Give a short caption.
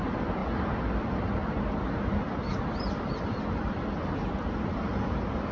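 Swollen, muddy city stream flowing high and fast: a steady, even rush of water with a deep rumble underneath.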